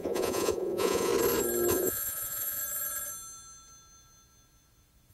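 Telephone bell ringing that cuts off about one and a half seconds in, its tone dying away over the next second, then near silence.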